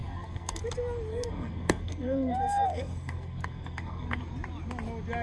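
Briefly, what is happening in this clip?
Spectators at a baseball game calling out in scattered voices over a steady low hum.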